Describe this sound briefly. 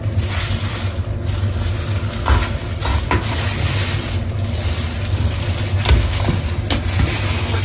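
Kitchen knife cutting raw fish on a wooden cutting board: scattered light taps and scrapes.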